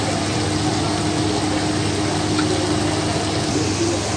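Chopped vegetables and shredded chicken sizzling steadily in a frying pan, with a steady low hum underneath.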